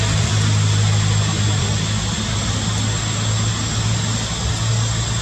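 A steady low engine-like hum over a constant hiss, with a thin high whine held above it.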